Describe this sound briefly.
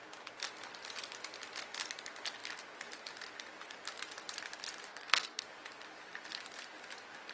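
Clear plastic packaging crinkling and crackling as it is handled and opened, a scatter of irregular sharp crackles.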